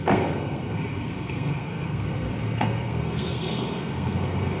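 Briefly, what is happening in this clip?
Suzuki Alto rear door being shut.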